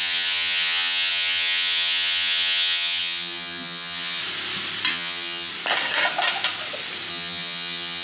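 T-bone steak sizzling on a hot cast-iron grill pan, a loud steady hiss that drops to a quieter sizzle about three seconds in. A few short clinks come around the middle.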